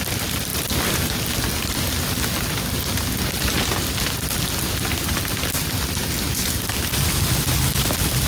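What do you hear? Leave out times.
Large bonfire of thin dry branches burning, crackling with many sharp pops over a steady hiss.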